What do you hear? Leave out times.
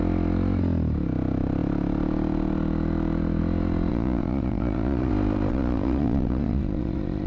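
Yamaha WR155R dual-sport motorcycle's single-cylinder engine running while riding over a gravel and grass track, its pitch rising and falling with the throttle.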